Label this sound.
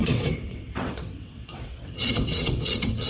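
ratchet wrench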